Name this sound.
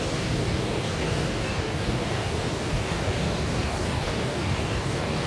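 waterfall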